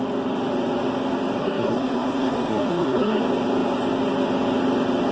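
Steady mechanical hum with hiss, holding one even tone throughout, like a fan or appliance running in the room.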